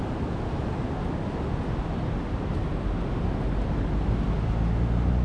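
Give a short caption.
Surf and wind rushing on the microphone.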